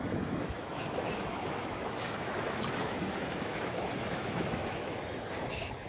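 Wind buffeting the microphone over the wash of sea waves against the rocks, a steady rushing noise, with a few short clicks now and then.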